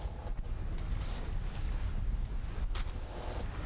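Wind buffeting the microphone on a sailboat under way at sea, a heavy rumble over the rush of waves; it cuts off suddenly near the end.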